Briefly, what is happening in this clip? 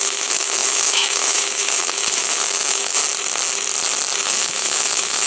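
Two MIG welding arcs crackling at once: a Smart Mix 232 running gasless flux-core wire at about 80 A and another running gas-shielded ER70S-6 wire at about 110 A, with a faint steady hum beneath. The gasless arc is strong, set too hot for this thickness of plate.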